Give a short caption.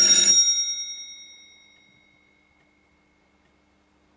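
Electromechanical ringer of a 1958 RWT CB-49 rotary telephone ringing, its clapper rattling against two metal bell gongs.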